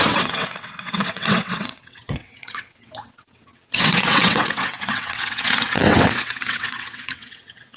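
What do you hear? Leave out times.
Thin plastic water bottle and plastic funnel being handled, crinkling and crackling in three bursts.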